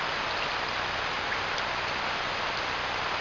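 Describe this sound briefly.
Steady, even hiss of outdoor background noise with a few faint small ticks.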